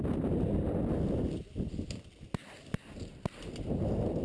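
Heavy rumbling noise of the camera being carried through corn stubble stops about one and a half seconds in. Then come three sharp shotgun shots in quick succession, about half a second apart, and the rumble of movement resumes near the end.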